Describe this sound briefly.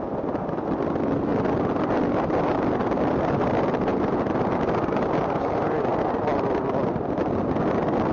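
KTM 450 EXC single-cylinder four-stroke enduro engine running hard as the motorcycle is ridden along a dirt track, its pitch rising and falling with the throttle.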